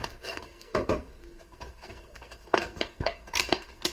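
Clear plastic blister pack crackling and clicking as it is prised open and the plastic tray is pulled apart from the card insert. There is a louder click about a second in and a flurry of crackles near the end.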